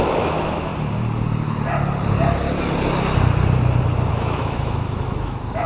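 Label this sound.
waves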